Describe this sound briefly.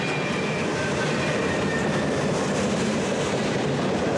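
Freight train of covered hopper cars rolling past at close range, a steady, loud rumble and clatter of steel wheels on the rails.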